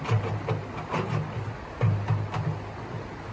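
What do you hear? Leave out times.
Metal stovepipe of a tent wood stove being worked up into place, its sections grating and scraping against each other in a run of uneven strokes.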